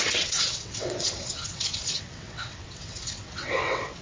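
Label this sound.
paper handling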